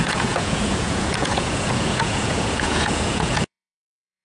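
Scrap pallet wood crackling as it burns in a SilverFire Hunter biomass stove that is still heating up: sparse, irregular sharp pops and ticks. The sound cuts off abruptly about three and a half seconds in.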